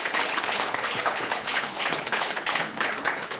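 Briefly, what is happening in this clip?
Audience applauding, many hands clapping together.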